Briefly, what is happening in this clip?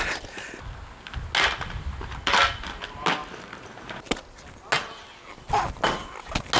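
Inline skates on concrete.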